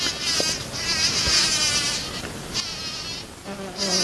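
Flying insects buzzing close by: a high, wavering buzz that fades and comes back several times, joined near the end by a second, lower and steadier buzz.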